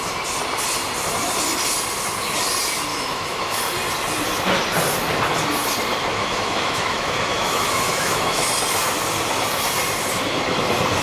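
Freight train's container flatcars rolling past at speed: a steady heavy rumble with the clickety-clack of wheels over rail joints. The sound drops away right at the end as the last wagon passes.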